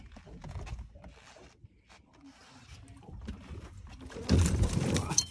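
A landed catfish thumping and flopping on the boat deck: a quick, irregular run of loud knocks and thumps starts about four and a half seconds in, after a few faint clicks.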